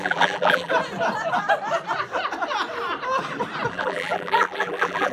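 Audience laughing loudly, many voices at once, breaking out suddenly and carrying on.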